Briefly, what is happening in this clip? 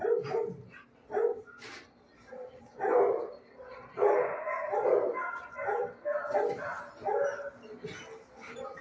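Several dogs in a shelter kennel block barking over and over, short barks following one another closely throughout, with a faint low steady hum underneath.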